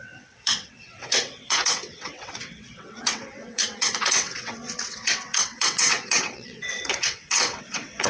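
Irregular sharp metallic clicks and clinks, some in quick pairs and runs, of tools and metal parts being handled while the front steering and fork assembly of an auto-rickshaw is taken apart.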